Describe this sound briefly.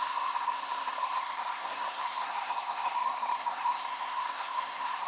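Hair dryer running steadily: a rush of air with a steady whine over it.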